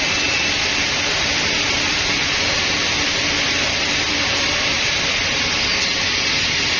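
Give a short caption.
Holztek CNC nesting router running with its cutting and extraction noise: a constant rushing sound with faint steady hums, unbroken throughout.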